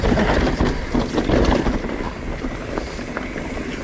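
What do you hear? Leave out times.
Mountain bike riding down rough, narrow dirt singletrack: tyres running over dirt and roots with the bike rattling and many sharp knocks and clicks.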